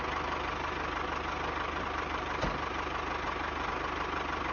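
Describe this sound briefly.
Small DC electric motor of a homemade mini tractor running steadily as it drives, a fast even whir with a fine rattle underneath.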